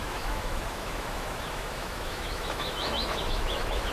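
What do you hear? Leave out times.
Open-air background noise, a steady low rumble.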